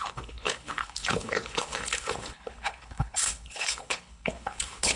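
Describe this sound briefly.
Close-miked biting and chewing of a macaron: the crisp shell crunches and crackles in many small, irregular cracks, with wet chewing sounds between them.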